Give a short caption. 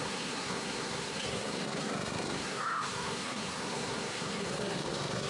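Ginger tabby cat purring steadily in its sleep.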